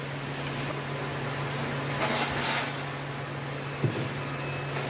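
Steady low machine hum at a warehouse loading dock, with a short burst of hiss about two seconds in and a single sharp knock about four seconds in.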